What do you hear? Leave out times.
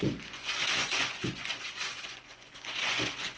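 Clear plastic bag crinkling and rustling as a hot air rework handpiece and its hose are pulled out of it, with a few light knocks along the way.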